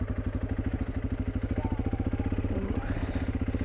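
Honda CRF300 Rally's single-cylinder engine running at low road speed, a steady, even stream of rapid firing pulses as the motorcycle rides slowly along a muddy dirt track.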